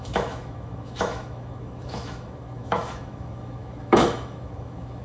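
Kitchen knife chopping bell pepper on a wooden cutting board: about five separate knocks of the blade against the board, roughly a second apart, the loudest about four seconds in.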